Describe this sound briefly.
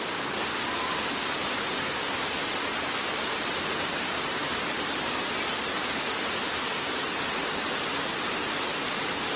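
River water rushing over boulders and through small rocky cascades, a steady, even rush.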